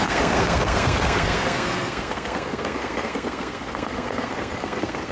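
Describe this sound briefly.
Heavy rain pouring onto waterlogged ground and leafy plants: a dense, steady hiss.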